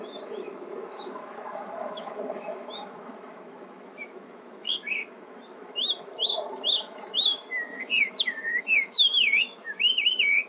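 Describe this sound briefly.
Chinese hwamei singing: two long runs of loud, rapid whistled phrases, with quick notes gliding up and down.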